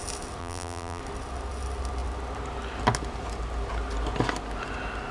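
Small clicks and taps from handling a soldering iron, pliers and wire on a workbench, with one sharp click about two and a half seconds in and two more about a second later, over a low steady hum.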